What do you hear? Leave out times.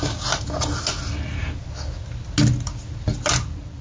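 Hands handling plastic shotgun shell wads and a pair of pliers on a rubber mat: scattered light plastic clicks and rustles, with a few sharper taps as parts are set down or knocked together.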